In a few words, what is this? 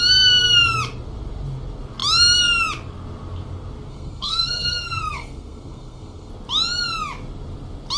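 kitten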